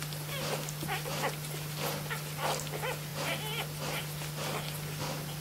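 Newborn flat-coated retriever puppies, three days old, making small squeaks and grunts while they nurse. Short, faint calls come several times a second over a steady low hum.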